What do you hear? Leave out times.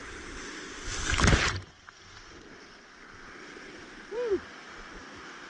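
Big whitewater rapids rushing and crashing around a kayak, picked up by a kayaker's helmet camera.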